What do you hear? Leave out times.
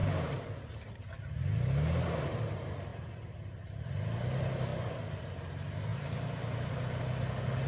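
Toyota FJ Cruiser's 4.0-litre V6 revving in repeated bursts under load while the truck climbs through a mud hole.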